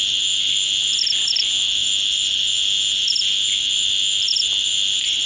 Koforidua, Ghana - Suburban Ghana Soundscapes 1
A part of field recordings for soundscape ecology research and exhibition.
Rhythms and variations of vocal intensities of species in sound.
Recording format AB with Rode M5 MP into ZOOM F4.
Date: 19.04.2022.
Time: Between 10 and 12 PM.